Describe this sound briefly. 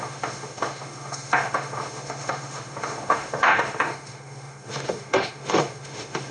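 A gloved hand mixing a wet spice-and-olive-oil paste in a ceramic bowl.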